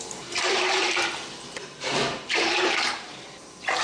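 Cupfuls of water poured into a stainless steel pot, splashing against the metal bottom in three short pours with pauses between them.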